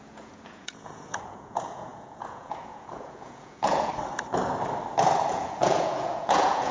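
Palomino pony's footfalls on indoor arena sand. At first there are only faint scattered ticks. About three and a half seconds in, a loud, regular beat of short strokes starts, roughly every two-thirds of a second, and runs on.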